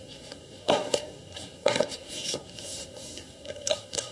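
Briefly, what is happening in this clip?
Hands handling a small cardboard AirPods box at a desk: light taps and rustles, with a few sharp knocks as it is set down or bumped.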